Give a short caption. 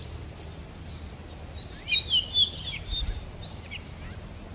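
Several small birds chirping and singing.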